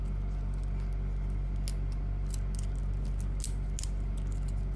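Sharp metallic clicks of a space black stainless steel Apple Watch link bracelet being handled in the fingers. A few light clicks come first, then two loud ones a little past the middle, over a steady low hum.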